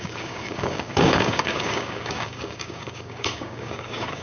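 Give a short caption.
Nylon fabric and webbing of an Initial Ascent IA5K hunting backpack rustling as the load lifter straps are unclipped from the frame.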